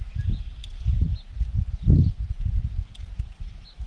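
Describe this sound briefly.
Wind buffeting the microphone in gusting low rumbles, in two long spells.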